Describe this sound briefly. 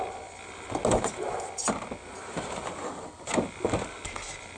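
Grey injection-moulded plastic sprue of a 1/72 model aircraft kit being handled and turned in the hands, giving several sharp clicks and light knocks.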